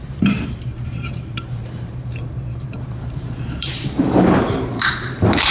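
Clinks and knocks of containers and dishes being handled on a table: a few light clicks, then a louder scrape or rustle about three and a half seconds in, and two sharp knocks near the end.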